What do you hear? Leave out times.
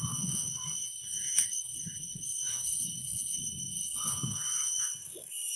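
Cicada calling.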